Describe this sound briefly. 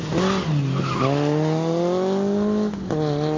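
Rally-prepared Mitsubishi Lancer Evolution's turbocharged four-cylinder engine being driven hard, revs rising and falling sharply as it accelerates and brakes between turns.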